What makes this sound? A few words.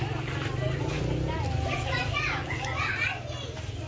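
voices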